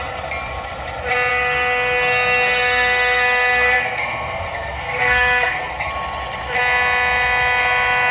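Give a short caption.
Sound-decoder diesel horn on an O scale model GP7 locomotive blowing the grade-crossing signal: two long blasts, a short one and a long one. Under and after it the locomotive's steady running sound carries on.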